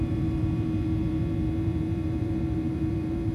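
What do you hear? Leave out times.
Boeing 737-800's CFM56-7B jet engines running steadily: a loud, constant drone with one strong, even hum tone over a low rumble.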